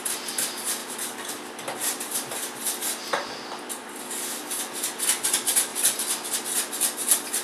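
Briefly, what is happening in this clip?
Wet perlite refractory mix, bound with sodium silicate and plaster of Paris, being tipped into a steel #10 can and rammed down with a wooden dowel: a dense run of short crunching and scraping sounds.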